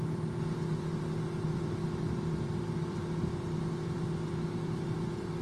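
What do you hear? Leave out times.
John Deere S670i combine harvester's diesel engine running steadily while harvesting rice.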